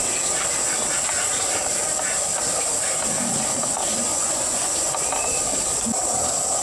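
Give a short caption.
Steady high-pitched chorus of insects.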